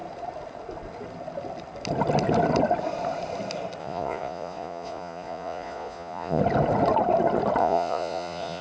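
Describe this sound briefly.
Scuba regulator breathing underwater.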